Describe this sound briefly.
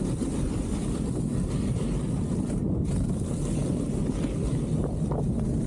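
Steady wind buffeting the camera microphone as a snowboarder rides fast down a groomed piste, with the hiss of the snowboard sliding over packed snow.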